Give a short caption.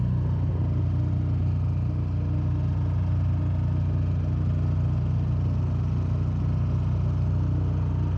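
Wacker Neuson DPU reversible vibratory plate compactor running steadily, its diesel engine driving the vibrating plate as it compacts soil in a trench.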